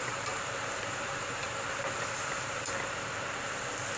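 Bok choy stir-frying in hot oil in a wok: a steady sizzle, with a few sharp knocks of a wooden spatula against the pan as the greens are turned, over a faint steady hum.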